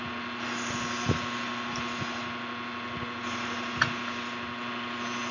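Steady electrical hum with a few soft clicks and taps as fries and fried snacks are picked up and eaten.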